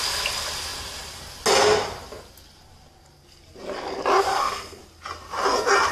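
Water poured onto hot oil-fried masala in a metal kadhai sizzles and fades, then a second sudden burst of sizzle about two seconds in dies away quickly. After a short lull, a metal slotted spoon scrapes and stirs around the pan in irregular strokes.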